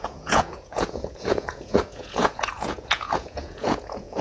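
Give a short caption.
Close-miked eating by hand: chewing of chicken curry and rice.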